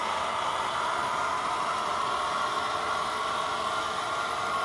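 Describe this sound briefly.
HO-scale model coal train running on its track: the locomotives and a long string of hopper cars roll past with a steady rolling and rattling hiss.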